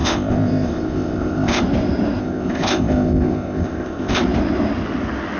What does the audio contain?
Sound effects > Vehicles
A tram passing by from distance on Insinöörinkatu 23 road, Hervanta aera. Recorded in November's afternoon with iphone 15 pro max. Road is dry.